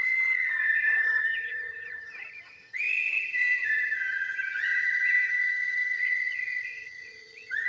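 Clear, high whistling in three long phrases. Each starts with a quick upward slide, then holds a steady note that steps down in pitch. Faint short chirps sound behind it.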